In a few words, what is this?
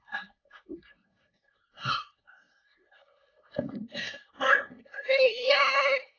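laughter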